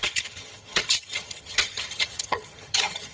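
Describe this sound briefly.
Hatchet splitting thin kindling sticks from a wooden board on a chopping stump: a run of sharp, irregular wooden chops and cracks.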